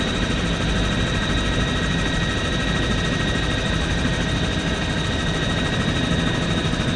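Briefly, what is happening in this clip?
Bell helicopter in flight, heard from inside the cabin: steady rotor and turbine engine noise with a high, even whine.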